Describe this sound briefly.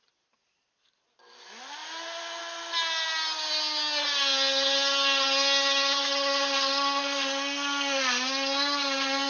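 Dremel Trio rotary tool's motor whining as its bit cuts through a wooden board.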